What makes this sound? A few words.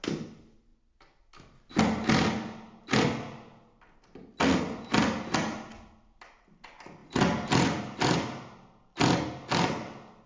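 impact driver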